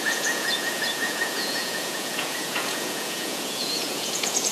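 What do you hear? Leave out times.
Outdoor woodland ambience.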